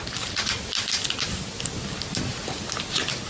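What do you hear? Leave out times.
Square of origami paper being folded and creased by hand, edges pressed flat with the fingers.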